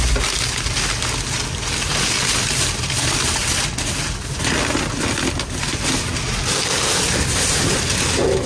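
Thin plastic trash bags rustling and crinkling in irregular bursts as a gloved hand rummages through them.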